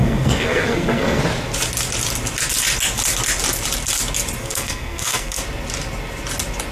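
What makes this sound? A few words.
card pack wrapper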